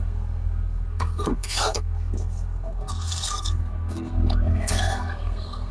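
Steel serving spoon scraping the metal kadhai and clinking on stainless steel plates as curry is spooned onto rice: a handful of short scrapes and clinks, the sharpest about four and a half seconds in.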